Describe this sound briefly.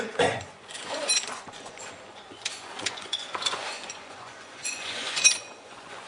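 Caver climbing a rope on mechanical ascenders: scattered metallic clicks and rattles of the ascenders and rope gear, with some scraping against the rock.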